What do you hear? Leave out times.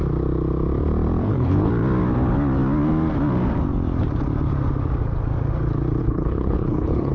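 Off-road dirt bike engine under hard throttle, its pitch climbing and dropping back again and again as it revs and shifts through the gears, with the bike rattling over rough ground.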